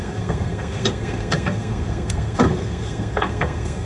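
Scattered metal clicks and knocks, about half a dozen, as a steel airbag bracket is worked into place against a truck's rear leaf spring, the loudest knock about two and a half seconds in, over a steady low hum.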